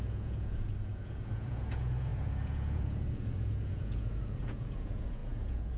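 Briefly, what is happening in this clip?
Semi-truck diesel engine running, heard inside the cab while driving. Its low pitch shifts several times as the truck slows and pulls again.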